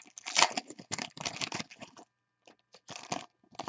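Foil wrappers of 2020 Panini Legacy football card packs crinkling and tearing as they are handled and ripped open by hand. The rustle is dense for about two seconds, then comes in short scattered bursts.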